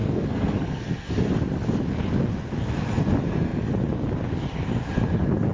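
Tractor diesel engine running steadily, a loud low drone.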